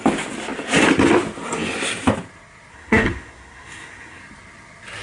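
Cardboard box and the hard plastic case of a Parkside 20 V cordless compressor being handled as it is lifted out of its packaging. Scraping and rustling, then a few sharp knocks, the loudest about two and a half seconds in.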